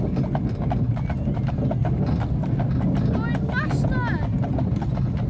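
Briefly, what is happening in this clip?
Hooves of a pair of cart horses clip-clopping at a steady walk on a paved road.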